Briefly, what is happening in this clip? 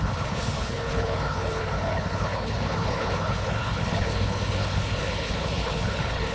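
Hitachi Zaxis 350LCH excavator's diesel engine running steadily while the machine works, swinging from the dump truck back to the sand pile.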